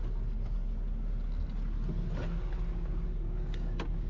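Heavy farm machine's engine running steadily, heard from inside its cab as a low rumble. A few sharp clicks sound about halfway through and again shortly before the end.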